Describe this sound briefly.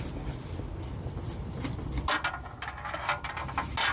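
A ratchet with socket and a Ford Ranger 2.2's oil filter housing cap being handled as the cap is worked loose and lifted off: a scatter of irregular sharp clicks and knocks.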